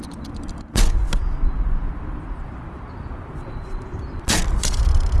mittags, stereoaufnahme von übungsschüssen eines ehemaligen deutschen meisters im bogenschiessen - no. 1
project: :resonanzen - neandereland soundmap nrw - sound in public spaces - in & outdoor nearfield recordings